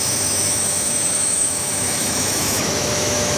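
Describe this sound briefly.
CNC lathe running and turning a metal workpiece: a steady machine noise with a high, even whine from the spindle drive and the cut.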